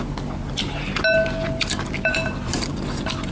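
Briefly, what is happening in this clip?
Chopsticks and spoons clicking and clinking against soup bowls while eating noodle soup.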